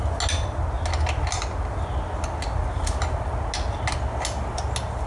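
Ratchet clicking in short, irregular strokes while a bolt on a small-block Chevy 350's thermostat housing is turned, over a steady low hum.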